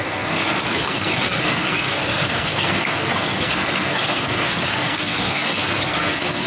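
Kitchen tap running into a stainless steel sink as a bowl is rinsed under the stream. The water gets louder about half a second in, then runs steadily.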